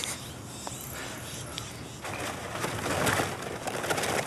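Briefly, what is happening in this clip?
Soft rustling and crackling from a mist net and the vegetation around it while a small caught bird is handled, over outdoor background noise.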